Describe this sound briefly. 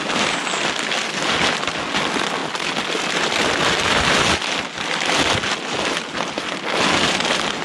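A large green plastic tarp being unfolded and shaken out by hand, its sheet rustling and crackling.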